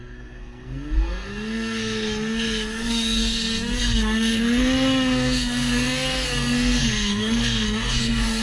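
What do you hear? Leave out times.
Turbocharged two-stroke Ski-Doo Summit XP snowmobile engine working through deep snow.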